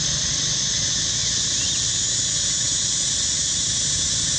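A steady, high-pitched insect chorus with a low rumble underneath.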